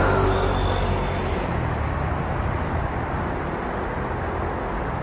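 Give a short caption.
Steady city road traffic: a continuous hum of cars and tyres.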